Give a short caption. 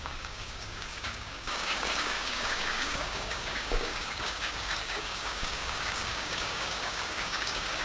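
Sardines frying in hot oil in a clay pan, a steady dense sizzle and crackle.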